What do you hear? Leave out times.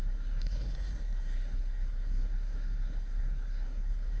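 80cc racing kart engine running steadily at race pace, heard on board, under a heavy low rumble with faint intermittent clatter.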